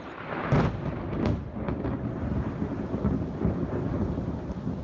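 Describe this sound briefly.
Thunderstorm: thunder rumbling heavily and continuously over rain.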